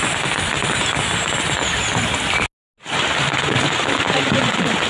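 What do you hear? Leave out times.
Steady rain falling, a dense patter of drops.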